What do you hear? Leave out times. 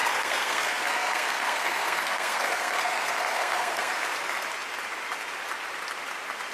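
Congregation applauding, the clapping slowly dying away.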